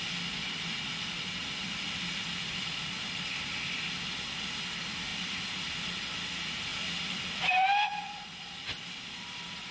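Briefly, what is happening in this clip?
GWR 5101 class 'Large Prairie' 2-6-2 tank locomotive 5199 starting away with a train.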